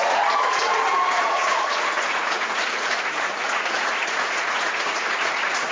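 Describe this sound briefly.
Audience applauding steadily.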